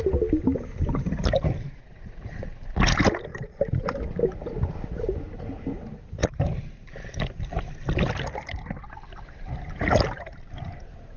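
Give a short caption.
Muffled underwater sound from a submerged camera: water churning and gurgling with scattered clicks and knocks as the diver moves.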